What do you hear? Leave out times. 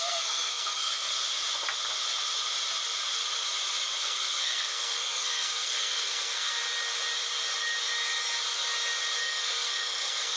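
Sawmill band saw blade cutting lengthwise through a teak log, a loud steady sawing noise.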